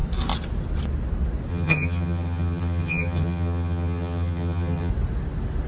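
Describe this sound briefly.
Steady low rumble of a ferry's engines through the ship.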